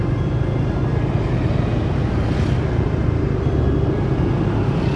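Steady road-vehicle rumble, with two swells of noise about two and a half seconds in and again near the end.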